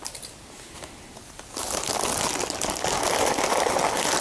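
Hands rummaging in a bag of costume jewelry: a dense rustling crackle with many small clicks of pieces knocking together, starting about two seconds in after a quiet start.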